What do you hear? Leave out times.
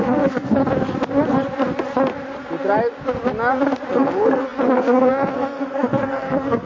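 Honeybees buzzing in large numbers around an opened hive: a dense, continuous hum made of many overlapping buzzes that waver up and down in pitch as the bees fly close past.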